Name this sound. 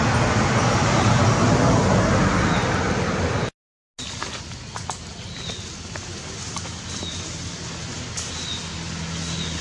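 ambient noise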